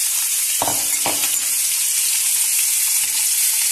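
Pieces of moray eel sizzling steadily in hot oil in a frying pan, with two light knocks about a second in.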